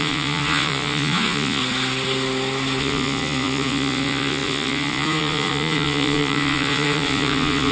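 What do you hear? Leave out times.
Yamaha WaveBlaster 701 jet ski's two-stroke twin engine running at speed, its pitch stepping up and down several times as the throttle changes.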